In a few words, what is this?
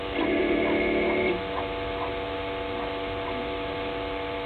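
camera motor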